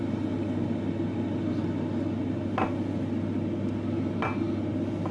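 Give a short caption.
Electric kettle heating toward the boil: a steady rushing noise with a low hum.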